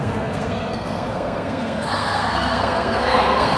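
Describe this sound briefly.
A basketball bouncing on an indoor court in a large gym hall.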